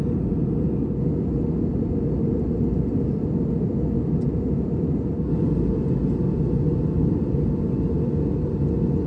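Airbus A320 cabin noise in cruise or descent, heard from a window seat by the wing: a steady, even rumble of engine and airflow. A faint steady tone joins it about five and a half seconds in.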